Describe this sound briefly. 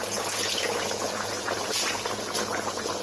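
Mutton stock boiling hard in a pot on high heat: steady bubbling.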